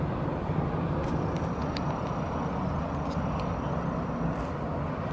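Steady rumble of distant city traffic, with a few faint high chirps over it.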